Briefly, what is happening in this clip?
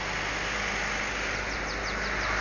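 Road traffic: a vehicle passing close by.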